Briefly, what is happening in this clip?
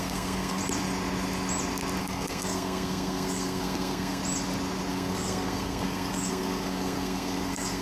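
A steady low machine hum.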